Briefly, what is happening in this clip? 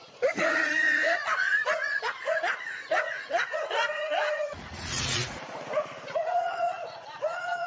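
High-pitched laughing.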